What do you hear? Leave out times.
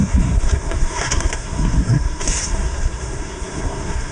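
Indistinct voices and an uneven low rumble typical of wind on the camera microphone.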